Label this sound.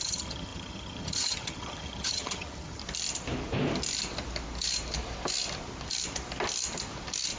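engine parts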